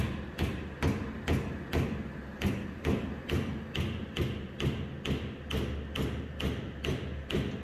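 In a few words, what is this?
chisel handle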